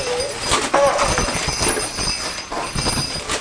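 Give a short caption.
Indistinct voices talking quietly, with scattered rustles and knocks.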